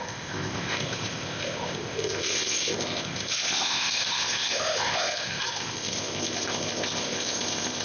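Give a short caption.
Chicken nugget patties sizzling in hot oil in a frying pan.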